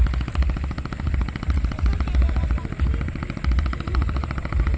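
An engine running steadily with a fast thumping beat and a deeper throb about twice a second, fairly loud; it sounds like an old Kubota-type diesel engine.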